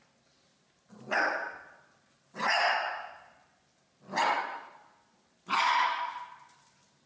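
A dog barking four times, about one and a half seconds apart, each bark loud and trailing off.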